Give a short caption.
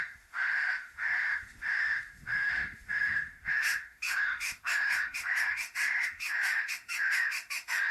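A flock of crows cawing continuously in quick, overlapping runs of harsh caws, the clamour of corvids gathering to feed.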